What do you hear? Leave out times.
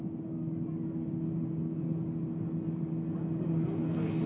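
Cabin noise of a Boeing 737 in the climb after takeoff: its jet engines drone steadily with a low two-note hum under rushing air.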